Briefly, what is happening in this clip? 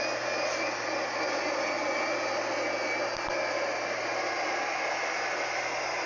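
Corded electric string trimmer running steadily, its nylon line cutting through grass.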